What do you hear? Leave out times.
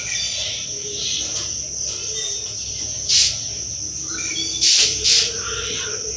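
Steady high-pitched insect chirring with scattered bird chirps.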